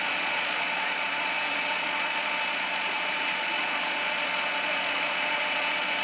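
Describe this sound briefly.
Fire department aerial ladder truck's engine running steadily.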